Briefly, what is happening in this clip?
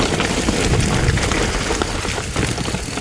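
Mountain bike rolling downhill on rocky forest singletrack: continuous tyre noise over dirt and stones.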